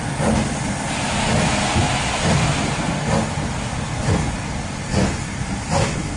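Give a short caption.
Rebuilt Bulleid Pacific steam locomotive 34027 Taw Valley starting a heavy ten-coach train, with a loud hiss of escaping steam.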